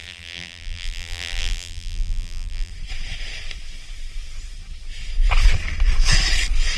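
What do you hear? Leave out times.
Snowboard edge scraping and hissing across groomed snow during carved turns.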